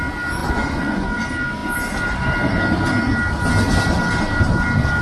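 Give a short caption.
Double-stack intermodal freight train passing close by: a continuous rumble and clatter of steel wheels on the rails.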